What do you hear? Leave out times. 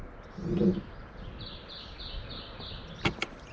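Hooked fish splashing and thrashing at the surface beside the boat as it is played in on a fly rod.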